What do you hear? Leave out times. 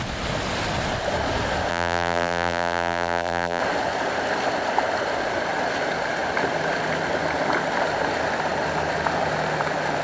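River water rushing steadily over a low concrete weir.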